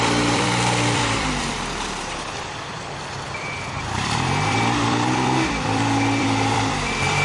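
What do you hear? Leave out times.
Perkins diesel engine of a 2006 Mast Explorer H20DL rough-terrain forklift running, its revs rising and falling several times as the machine is worked.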